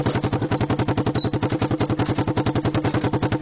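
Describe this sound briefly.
Single-cylinder four-stroke engine from a 1986 Honda TRX200SX ATV, fitted to a converted golf-cart UTV, idling steadily and loud close up. It gives a fast, even putt-putt of exhaust pulses through a makeshift muffler.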